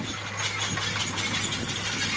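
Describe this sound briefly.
Komatsu D41PX crawler dozer working: the diesel engine runs with a steady hum while the steel tracks and moving gravel keep up a dense, continuous clanking and grinding.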